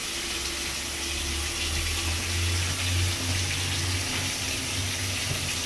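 Kitchen sink tap running hot water in a steady stream, with a low steady hum under the rush of water.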